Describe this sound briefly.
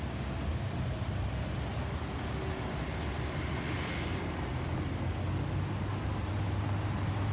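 Steady, broad jet roar of an Airbus A320-216's CFM56 engines as the airliner passes at a distance.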